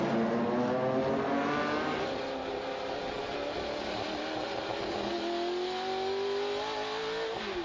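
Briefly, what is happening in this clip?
1965 Ford GT40's V8 racing hard, its revs climbing and falling again and again through gear changes.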